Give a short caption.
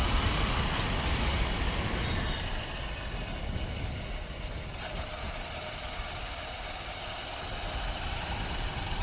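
A vehicle travelling along a road.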